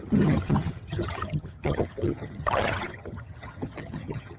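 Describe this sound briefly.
Water sloshing against the hull of a small fishing boat at sea, with a few sharp knocks.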